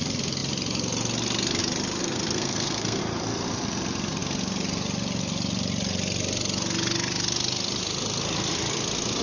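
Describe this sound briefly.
Small ATV engine running and revving.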